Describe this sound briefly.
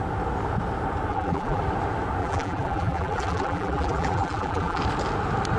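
Road ambience with indistinct voices and a car driving past.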